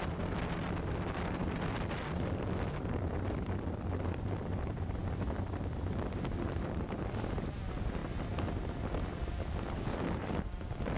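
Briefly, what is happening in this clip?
Quadcopter drone's motors and propellers whirring steadily, heard from the drone's own onboard camera, with wind rushing over the microphone.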